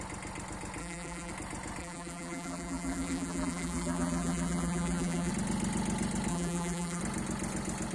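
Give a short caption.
Yanmar F17D compact tractor's diesel engine idling steadily.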